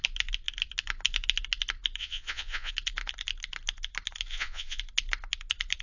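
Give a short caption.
Fast, continuous typing on a Neo70 mechanical keyboard fitted with Sarokeys Strawberry Wine linear switches: a dense, even patter of keystrokes.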